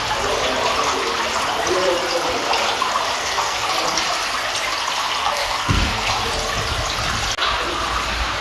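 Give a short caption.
Water sheeting down a stone-clad fountain wall and splashing into the basin below: a steady trickling and splashing.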